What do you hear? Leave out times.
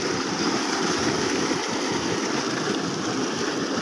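Tube-well water gushing from an outlet pipe into a concrete tank: a steady, unbroken splashing rush.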